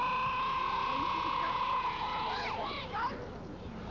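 A high-pitched voice holding one long shouted call for about two seconds, then a few shorter calls that rise and fall in pitch.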